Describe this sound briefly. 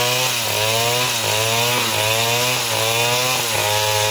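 Stihl chainsaw running at full throttle, cutting lengthwise along a palm log.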